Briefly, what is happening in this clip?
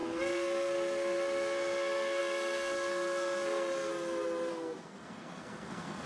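Geared steam locomotives' whistles blowing long, steady blasts of several notes together.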